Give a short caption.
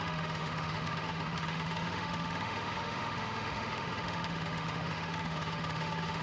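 Mitsubishi 8 hp single-cylinder engine on a hammer knife mower running steadily on its freshly cleaned carburetor while the carburetor is adjusted with a screwdriver.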